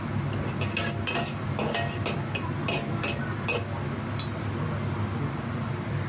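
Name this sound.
wok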